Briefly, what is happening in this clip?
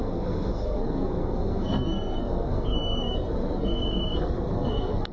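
Door-closing warning beeps of a CSR electric train.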